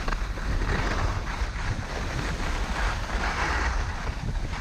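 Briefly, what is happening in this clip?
Wind rushing over the microphone of a skier going downhill, with the hiss of skis sliding and scraping over groomed snow.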